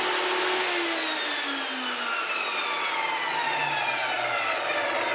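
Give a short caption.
A Bosch GTS1031 10-inch jobsite table saw starts with a sudden jump to full loudness and whines at speed.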